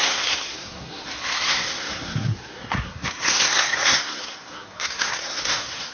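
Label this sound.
rake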